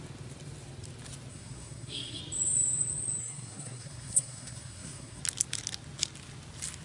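Outdoor ambience with a steady low rumble, a brief high-pitched squeak about two and a half seconds in, and a few sharp crackling clicks near the end.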